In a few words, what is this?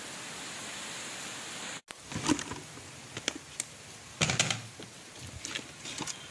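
rain, drawer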